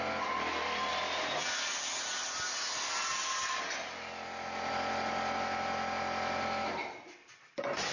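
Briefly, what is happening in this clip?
Small pancake air compressor's electric motor and pump running steadily.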